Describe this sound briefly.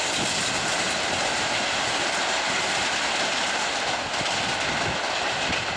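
Passenger train of double-deck coaches hauled by a CFR class 41 electric locomotive, pulling out of the station and passing.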